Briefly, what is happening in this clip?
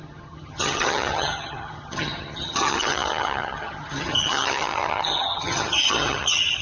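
Squash ball being struck back and forth in a rally: sharp, irregularly spaced smacks of racquet on ball and ball on the court walls, about a dozen in all, each with a short echo in the hall.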